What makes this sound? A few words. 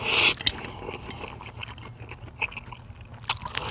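noodle slurping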